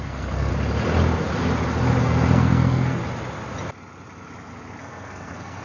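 Toyota sugar-cane truck's engine running close by, a steady low engine note under a broad rushing noise. About four seconds in the sound cuts abruptly to a much quieter, steady low engine hum heard from further off.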